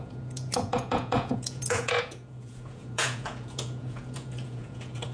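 A metal spoon clinking against a clear blender cup in a quick run of taps, loudest about one and a half seconds in, as sriracha is knocked off it. One more knock comes about two and a half seconds in, then a few faint ticks.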